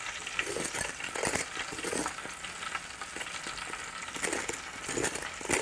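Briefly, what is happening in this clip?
Whole pork belly sizzling and crackling as it roasts at high heat, with irregular pops over a steady hiss of spitting fat.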